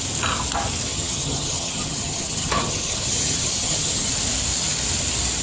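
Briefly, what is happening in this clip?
Sliced meatballs sizzling in hot oil with scrambled egg and spice paste in a frying pan, a steady hiss. A metal spatula stirs them, scraping the pan a few times.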